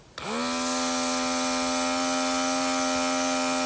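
Handheld cordless MineralAir airbrush makeup device switching on about half a second in: its small motor spins up quickly, then hums at a steady pitch while spraying foundation.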